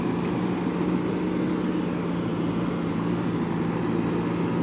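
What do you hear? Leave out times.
JCB 3DX backhoe loader's four-cylinder diesel engine running at a steady speed while the backhoe arm digs and swings wet soil.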